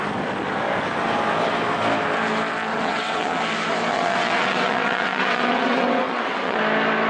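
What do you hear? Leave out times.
Several historic racing cars' engines running hard one after another through a bend, their notes overlapping and rising and falling with throttle and gear changes.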